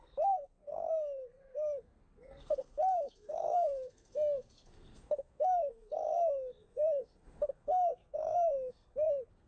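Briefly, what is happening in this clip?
Male spotted dove cooing in repeated phrases of short, rising-and-falling notes.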